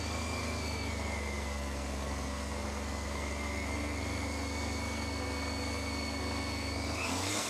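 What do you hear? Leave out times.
2006 Smart fortwo's 0.8-litre three-cylinder turbodiesel being revved.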